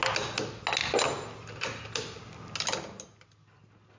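Metal clicking and clinking of a wrench working a car battery's terminal clamp as it is loosened: a run of irregular sharp clicks that stops about three seconds in.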